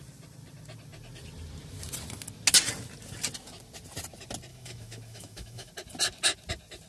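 An Isuzu MU-X's diesel engine running low and steady as the SUV works through slippery mud. Short breathy puffs sound close to the microphone, the strongest about two and a half seconds in and a cluster near the end.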